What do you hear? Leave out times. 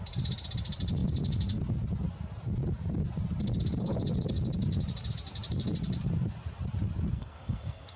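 Male bull-headed shrike giving its loud, high-pitched territorial call (takanaki).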